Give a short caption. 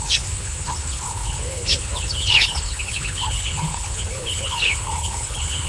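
A night-time animal chorus.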